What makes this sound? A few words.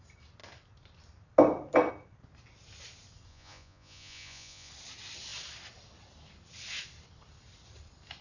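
spray bottle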